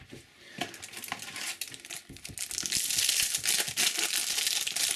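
Light rustles and clicks of trading cards being handled, then, about two seconds in, the foil wrapper of a Panini Adrenalyn XL booster pack crinkling steadily as it is torn open.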